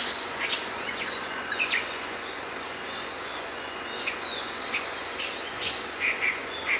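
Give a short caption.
Birds chirping throughout.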